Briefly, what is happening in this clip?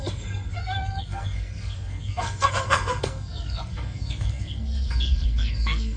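Chickens clucking and chirping.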